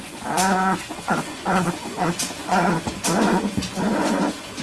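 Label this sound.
puppy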